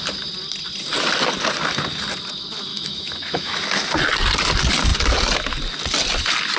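A steady high insect drone, with dry leaf litter and twigs rustling and crackling from about halfway through.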